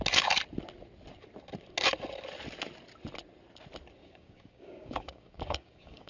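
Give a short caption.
Footsteps through forest undergrowth: twigs and dry leaves crunching underfoot.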